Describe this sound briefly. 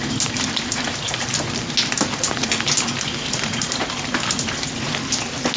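Rain dripping: an irregular patter of drops ticking onto nearby surfaces, over a faint low steady hum.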